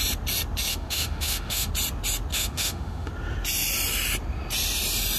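Rust-Oleum aerosol spray paint can spraying red paint onto PVC pipe. It goes in quick short hissing puffs, about three a second, then two longer sprays near the end.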